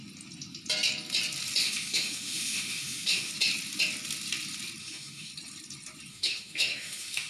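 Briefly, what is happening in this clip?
Sliced shallots and garlic sizzling in hot oil in a steel wok, with a metal spatula scraping and clinking against the wok as they are stirred.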